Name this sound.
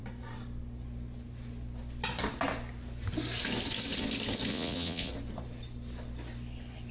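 water tap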